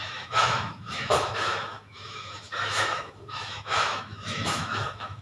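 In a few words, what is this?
breathing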